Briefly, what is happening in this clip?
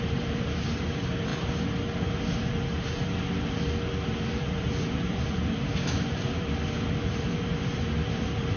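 Steady mechanical hum of workshop background machinery, with a faint steady tone running through it. A few faint, sharp clicks sound over it.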